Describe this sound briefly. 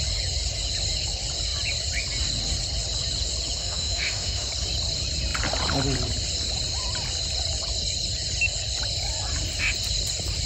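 Steady evening insect chorus, a continuous high-pitched trill, with a few brief sharp clicks scattered through it.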